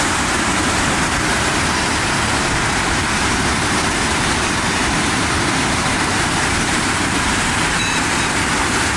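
Floodwater of a stream in spate rushing by: a steady, even roar of fast-moving water.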